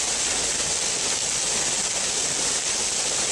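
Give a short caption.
Fountain jets spraying upward and falling back as a steady, loud rush of splashing water.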